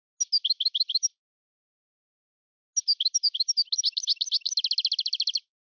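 Moroccan goldfinch singing: a short burst of quick twittering notes, then after a pause a longer phrase that ends in a fast, even trill.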